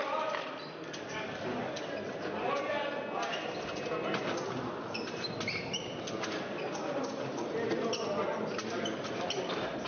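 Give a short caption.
Épée bout in a large hall: a steady run of sharp clicks and thumps from the fencers' footwork on the piste and their blades, under voices around the strip.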